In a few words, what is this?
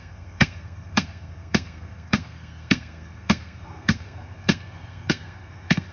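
hammer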